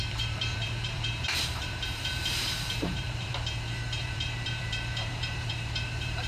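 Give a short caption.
Autorack freight cars rolling past at a steady low rumble of wheels on rail.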